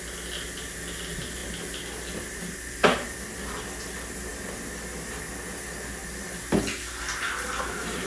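Steady hiss of room noise, broken by two sharp taps about three and a half seconds apart as glue bottles and cardboard are handled on a table.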